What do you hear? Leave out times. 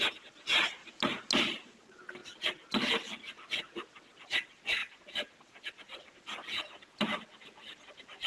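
Chalk writing on a chalkboard: a run of short scratches and taps as words are written.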